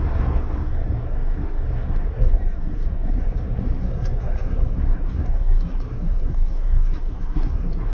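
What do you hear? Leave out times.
Large truck's diesel engine and cab noise heard from inside the cab while it moves at low speed: a steady low rumble.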